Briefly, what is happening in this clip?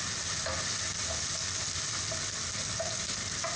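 Sliced onion, ginger, garlic and tomato wedges frying in oil in a pot: a steady sizzle, with the spoon clicking and scraping against the pot now and then as they are stirred.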